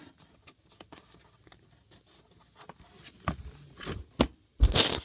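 Handling noise: quiet rustles, clicks and scrapes of hands rummaging and the camera being moved, with a few sharper knocks in the last two seconds, the loudest a short thump near the end.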